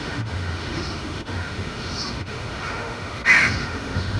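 A crow gives one loud, harsh caw about three and a half seconds in. Faint chirps of small birds come before it.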